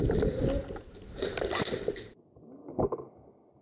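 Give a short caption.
Rustling and handling noise on the microphone from a player moving in airsoft gear.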